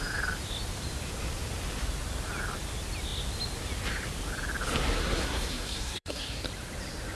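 Pondside ambience: a steady low background rumble with short animal calls repeating every couple of seconds. The sound drops out for an instant about two-thirds of the way through.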